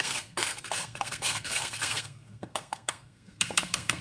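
Wire whisk stirring sifted flour and cocoa powder in a plastic bowl: scratchy, swishing strokes. There is a short lull past the middle, then quicker, shorter strokes near the end.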